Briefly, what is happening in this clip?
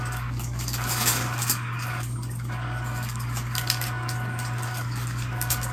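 Low steady electrical hum under faint hiss, with a few soft clicks.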